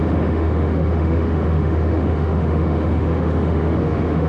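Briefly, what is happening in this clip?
Steady in-flight cabin noise of an Airbus A319 heard at a window seat beside the wing. The IAE V2522-A5 turbofan gives a strong low hum with a few steady whining tones above it, over an even rush of air.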